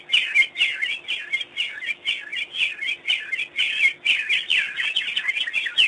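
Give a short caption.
A pack of African wild dogs giving their high-pitched twittering chorus.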